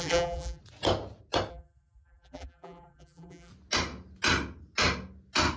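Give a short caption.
Repeated sharp impacts.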